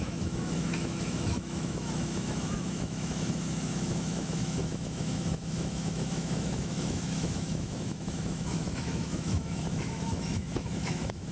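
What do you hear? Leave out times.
Towboat's engine running steadily at speed, with the rush of its wake and wind buffeting the microphone.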